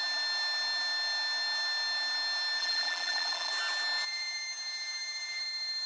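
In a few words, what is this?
CNC router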